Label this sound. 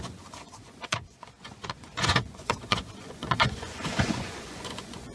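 ratchet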